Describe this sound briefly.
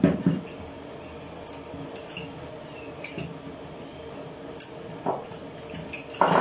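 Hands patting and pressing a ball of roqaq dough flat on a floured wooden board.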